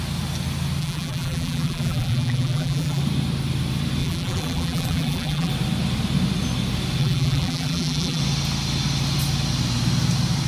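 A steady low motor hum with no change in pitch. A faint high-pitched hiss joins it about two-thirds of the way through.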